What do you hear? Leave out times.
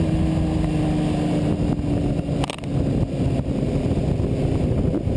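Sport motorcycle engine slowing down from high speed.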